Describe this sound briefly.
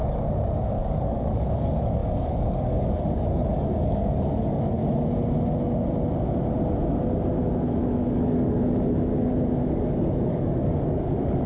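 Steady, loud rumble of a semi tractor's diesel engine as the truck pulls away, with a few engine tones that waver up and down.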